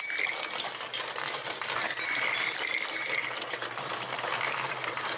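Plastic balls rolling and clattering through a plastic block marble run, dropping down a tube and onto curved track: a continuous rattle of many small clicks and knocks, with a low steady hum underneath.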